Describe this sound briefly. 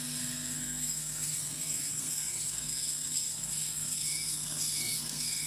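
CNC oscillating-knife cutting machine running as its head cuts leather: a steady hiss with a low hum, overlaid by a string of short repeated chirps.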